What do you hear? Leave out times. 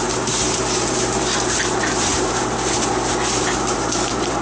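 A litter of five-and-a-half-week-old puppies scuffling through wood shavings and pawing at a wooden pen wall: scattered rustles, scratches and small clicks over a steady background hum.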